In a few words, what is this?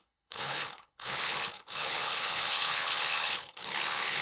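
RC toy gearbox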